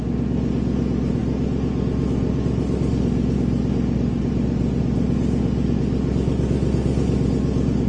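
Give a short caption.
2015 Mustang GT's 5.0 L V8 idling through a catless exhaust (MAK cat deletes with an MBRP Street cat-back), still warming up from a cold start.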